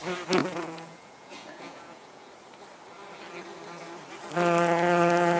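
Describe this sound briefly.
Yellowjacket wasps buzzing in flight close to the microphone.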